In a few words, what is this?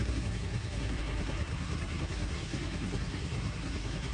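motorcycle exhaust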